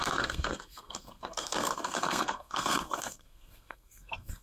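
Plastic candy bag crinkling in short crackly bursts as a peach ring is taken out, for about the first three seconds.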